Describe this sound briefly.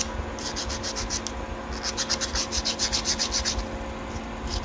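A gas geyser's water-valve magnet being rubbed by hand with abrasive paper: a run of uneven rasping scrape strokes. The magnet is being cleaned so that it can rise to the sensor again, without which the geyser will not start.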